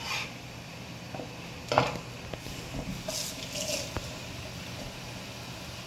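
Kitchen work sounds over a steady low hum: a brief scrape or rustle, then one sharp clatter of cookware about one and a half seconds in, then a couple of short hissing scrapes and a light click.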